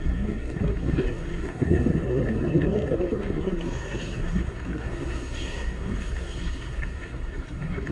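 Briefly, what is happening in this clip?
Scuba diver's regulator breathing underwater.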